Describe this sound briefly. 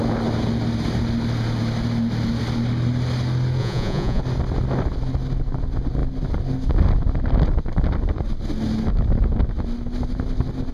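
Jet ski engine running at speed, its pitch rising and falling with the throttle, heard from aboard with wind buffeting the microphone and water rushing past.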